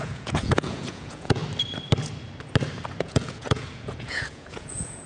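A basketball dribbled repeatedly on a hardwood gym floor, sharp irregular bounces during one-on-one play, with a couple of short high sneaker squeaks on the court.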